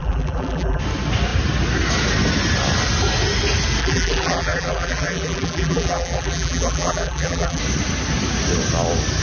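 Outdoor street ambience: a steady rushing noise with a hiss that grows stronger about one and a half seconds in, and faint voices of people in the background.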